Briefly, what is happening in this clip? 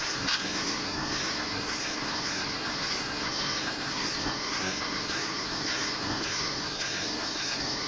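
Plastic bag-making machine running continuously.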